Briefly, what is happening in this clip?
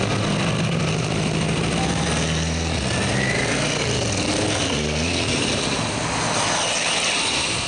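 Motorcycle engine on a wet road.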